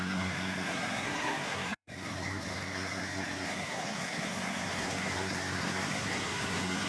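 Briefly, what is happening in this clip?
Kubota DC-70 Pro combine harvester running while it cuts and threshes rice: a steady low engine hum under a broad mechanical noise.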